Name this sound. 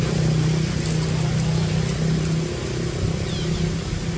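vehicle engine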